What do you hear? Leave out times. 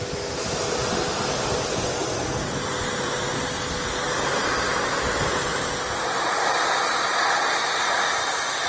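Pressure washer jet spraying hard against metal shutter slats.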